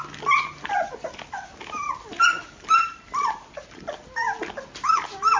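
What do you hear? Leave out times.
Newborn yellow Labrador puppies whimpering and squealing: a run of many short, high calls that slide down in pitch.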